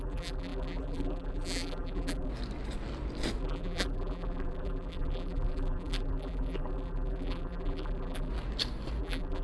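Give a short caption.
Close-up eating sounds: crunchy bites into a crisp, flaky pastry bun filled with shredded potato and green-pepper pork, and chewing, with many small crackles as the crust flakes.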